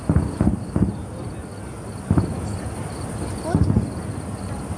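Distant fireworks shells bursting: about five dull booms, irregularly spaced, two close together near the start and a pair near the end.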